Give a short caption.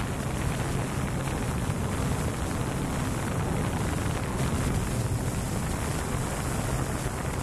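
Quadcopter drone's motors and propellers whining, with wind rushing over the onboard camera's microphone.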